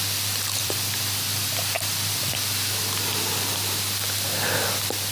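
Steady hiss and low hum from a microphone's recording chain, with a few faint clicks scattered through it.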